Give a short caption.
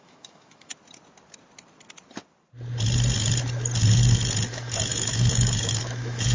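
A bench grinder fitted with a cloth buffing wheel runs steadily.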